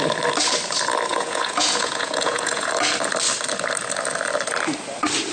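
Food cooking in a pan or pot, with a steady sizzling, bubbling hiss and four sharp knocks of a utensil against the cookware, about a second apart.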